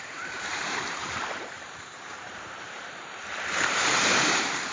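Small sea waves lapping and washing onto the beach at the water's edge, the surf swelling to its loudest about three and a half seconds in.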